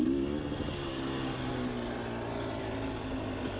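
Enduro motorcycle engine, a Husqvarna, heard close from on the bike as it pulls away: the pitch rises in the first half-second, then the engine runs at a steady speed while riding along.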